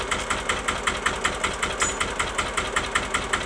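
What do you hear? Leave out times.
The single-cylinder diesel engine of a 1954 Allgaier A111 tractor idling with a steady, even beat.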